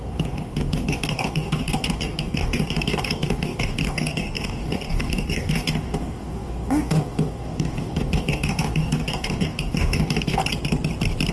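Fork beating eggs and milk together in a bowl: a fast, steady clatter of the tines against the bowl, with one louder knock about six and a half seconds in.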